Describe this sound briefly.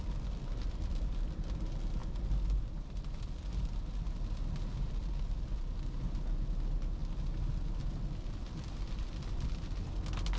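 2013 Toyota Fortuner's 3.0-litre D-4D four-cylinder turbodiesel and tyres on a wet road, a steady low rumble with rain hiss over it while driving.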